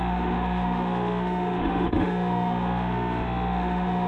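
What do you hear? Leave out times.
Steady buzzing hum of the FPV aircraft's electric motors and propellers, carried with hiss on the analog video link's audio.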